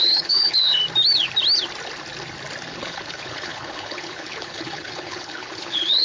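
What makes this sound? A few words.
songbird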